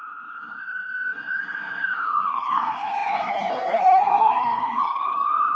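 Emergency vehicle siren wailing, growing louder. The pitch rises slowly, falls over about two seconds, then climbs again.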